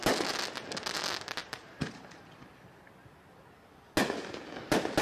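Aerial firework shells bursting overhead. A dense run of rapid cracks and bangs fills the first couple of seconds, a single sharp bang comes at about two seconds, and after a short lull three more loud bangs come near the end.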